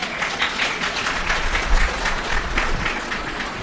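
Audience applauding, the clapping building over the first two seconds and then tapering off.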